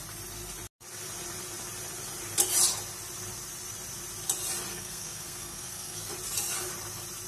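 A vegetable curry bubbling in a metal kadai, with a spatula scraping the pan about four times as it is stirred. The sound cuts out for an instant about a second in.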